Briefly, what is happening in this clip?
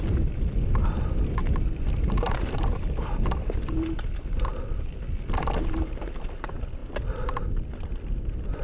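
Mountain bike descending a rough dirt trail covered in dry leaves: a constant rumble of tyres and frame over the ground, with rattles and knocks from the bike as it hits rocks and roots.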